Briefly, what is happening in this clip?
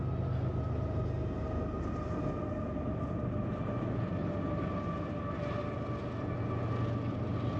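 Canadian Pacific double-stack container train rolling across a steel trestle.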